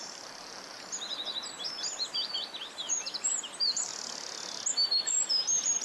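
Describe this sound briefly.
Songbirds singing continuously in high-pitched, overlapping phrases: rapid trills, quick chirps and buzzy notes, over a faint steady background hiss.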